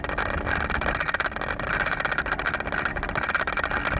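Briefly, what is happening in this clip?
Wind buffeting and road rumble on a camera carried along a road on a moving bicycle, with a dense rapid flutter.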